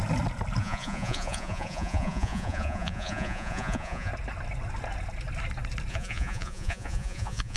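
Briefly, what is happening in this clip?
Underwater sound picked up by a submerged camera: a steady, loud low rumble of moving water with gurgling and bubbling, and scattered knocks.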